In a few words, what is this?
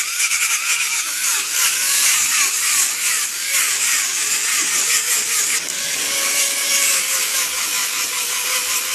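angle grinder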